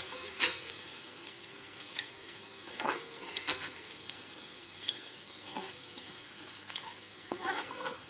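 Metal spatula knocking and scraping a few times in a cast-iron kadai while fried dried prawns are lifted out onto a plate, over a faint steady sizzle of hot oil.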